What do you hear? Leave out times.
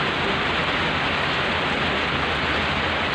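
Steady rain falling on a dirt road and the surrounding foliage, an even hiss that holds constant throughout.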